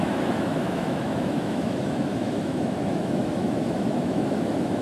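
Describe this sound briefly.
Heavy hurricane-swell ocean surf breaking and washing ashore in a steady, even rush.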